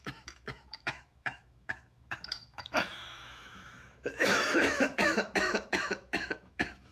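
A man coughing hard in a run of repeated coughs after a bong hit, starting a little past the middle. Before it, a string of short clicks and a brief hiss.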